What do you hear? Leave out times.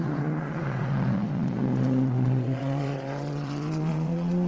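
Racing touring car engines accelerating hard past the track: the engine note climbs with the revs and drops at each gear change, over a run of short clips that cut from car to car.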